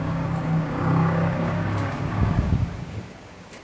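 A car going by with its engine driven hard, "hot rodded": a low steady engine drone that swells briefly and then dies away about three seconds in.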